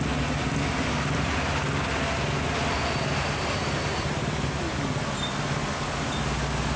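Road traffic of heavy trucks and motorcycles on a wet road: a steady low engine drone under the hiss of tyres, with a deeper engine note coming in near the end.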